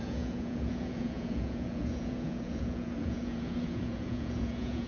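Steady low mechanical hum and rumble with one constant tone, unchanging throughout.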